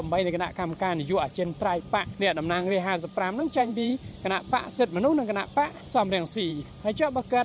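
Speech only: one voice talking continuously in Khmer.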